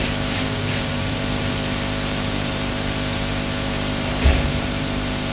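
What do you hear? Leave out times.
Room tone of a lecture room: a steady hiss with a constant electrical hum.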